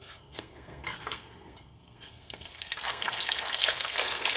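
Thin yogurt and gram-flour karhi batter poured from a blender jar into a metal pot: a steady liquid pour that starts about halfway through and grows louder. Before it come a few light knocks as the jar is taken off its base.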